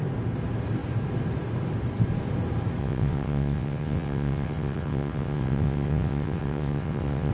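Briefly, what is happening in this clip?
Steady engine and tyre noise of a car driving on a motorway, heard from inside the cabin.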